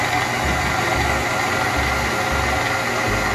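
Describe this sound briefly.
KitchenAid Artisan stand mixer's motor switched on and running steadily, with a pasta roller fitted to the front attachment hub that no longer drives it: the hub gears are broken.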